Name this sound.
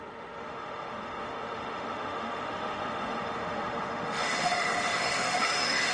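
train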